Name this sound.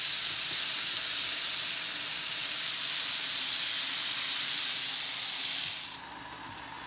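bacon sizzling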